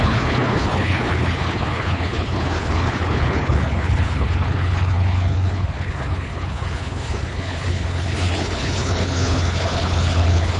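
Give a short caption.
Airbus A320neo jet engines on landing approach: a hum that grows louder as the airliner nears.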